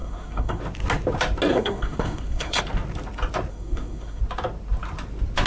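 PC power cables being handled and their plastic plugs pushed home into a motherboard's EPS CPU power headers: scattered small clicks and rustling of cable sleeving, with one sharper click a little before halfway.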